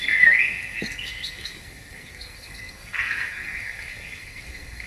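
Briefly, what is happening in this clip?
A songbird singing at night.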